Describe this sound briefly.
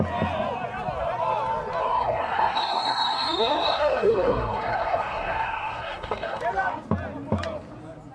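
Several voices shouting and calling out at a football game.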